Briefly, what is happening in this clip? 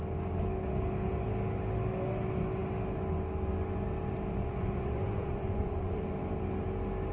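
Scania K230UB single-deck bus under way, heard from inside the passenger saloon: a steady engine rumble with several steady whining tones.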